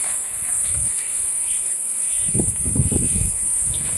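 A steady high-pitched chorus of insects, with faint short bird chirps over it. From about halfway through, low rumbling bumps join in.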